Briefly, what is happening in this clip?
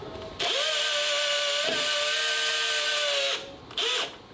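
Cordless drill drilling pilot holes and driving screws into a steel trailer drawbar.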